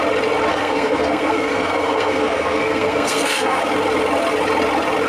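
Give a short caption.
A steady machine hum, like an engine running at idle, runs without change throughout.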